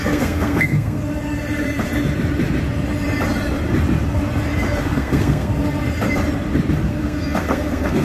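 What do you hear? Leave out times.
Intermodal freight train of trailer-carrying flatcars rolling past close by: a steady loud rumble with the clatter of wheels over rail joints and a steady tone running under it.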